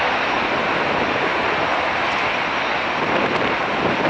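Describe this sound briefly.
Airbus A330-243's two Rolls-Royce Trent 700 turbofans running at high power as the airliner rolls away down the runway, a steady jet rumble that slowly fades. Wind buffets the microphone.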